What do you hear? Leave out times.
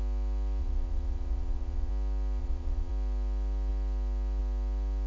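Steady electrical hum, low and unchanging, with a faint buzz of higher overtones above it.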